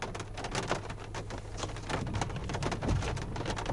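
Rain falling on a car's windshield and body, heard from inside the car: a dense, irregular patter of drop ticks over a steady low hum.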